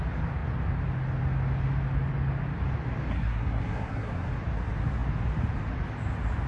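Amtrak Coast Starlight passenger cars rolling past as a steady low rumble, with a faint hum for a couple of seconds, as the tail of the train goes by.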